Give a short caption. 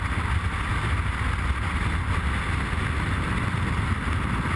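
Freefall airstream buffeting a camera's microphone during a skydive: a loud, steady rush of wind noise.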